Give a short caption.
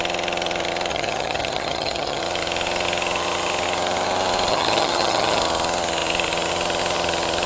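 Brand-new Echo CS2511T top-handle chainsaw's small two-stroke engine starting for the first time.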